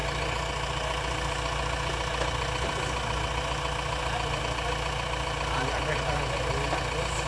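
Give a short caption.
Heavy diesel machinery idling steadily: the engines of a JCB backhoe loader and a tipper truck standing with its bed raised, a constant low rumble with no revving.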